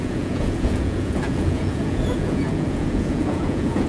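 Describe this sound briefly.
JNR KiHa 40 diesel railcar running along the line, heard from inside the passenger cabin: a steady deep rumble of the diesel engine and the wheels on the rails.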